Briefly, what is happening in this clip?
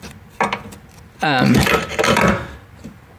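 A man's hesitant speech, a drawn-out 'um'.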